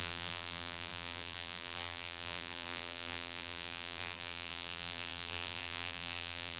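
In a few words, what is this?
insects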